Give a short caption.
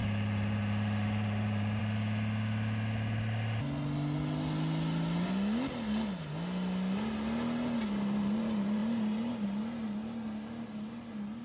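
Diesel pickup truck engine at full throttle hauling a weight-transfer sled.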